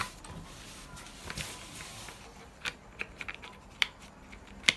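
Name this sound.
handling noise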